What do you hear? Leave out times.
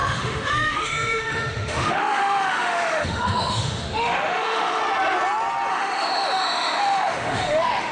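Basketball being played on an indoor court: sneakers squeak in short chirps on the floor as players run, cut and stop, and the ball bounces, with voices of players and spectators in the hall.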